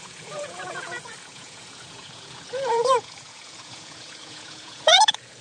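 Water trickling steadily over rock into a small pool, with short, high-pitched calls that bend in pitch cutting in about two and a half seconds in and again, louder, about four and a half seconds in.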